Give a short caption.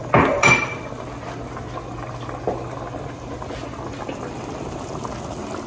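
Creamy mushroom stew boiling in a pot on a gas stove: a steady low bubbling.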